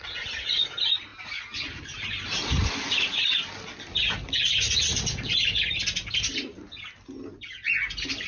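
Aviary parrots (budgerigars, cockatiels and ring-necked parakeets) squawking and chirping in many short, overlapping calls, with a single low thump about two and a half seconds in.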